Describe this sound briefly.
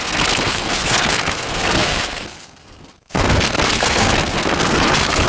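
Harsh, heavily distorted noise with no clear tone.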